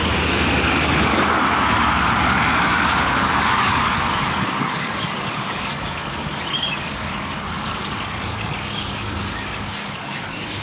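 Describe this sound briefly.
Insects, crickets by their sound, chirping steadily in a high, pulsing trill.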